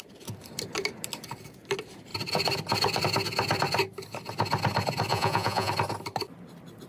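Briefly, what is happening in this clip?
Chisel paring and scraping pine wood in scattered light clicks.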